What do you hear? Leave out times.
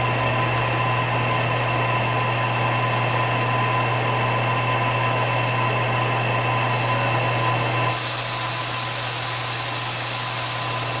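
CNC milling machine spindle running with a steady hum and a faint whine.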